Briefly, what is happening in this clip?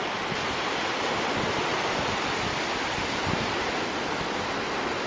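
Ocean surf.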